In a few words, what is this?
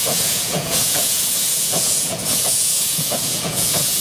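steam locomotive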